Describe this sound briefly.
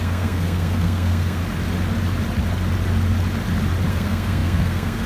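Motorboat engine running steadily at a constant speed with a low, even hum, over a wash of wind and water noise.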